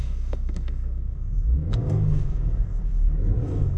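Mercedes GLS450's 3.0-litre twin-turbo V6 running at idle and briefly revved twice, about two seconds in and again near the end. A few light clicks come early.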